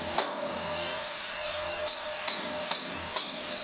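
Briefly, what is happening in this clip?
A steady low rumble.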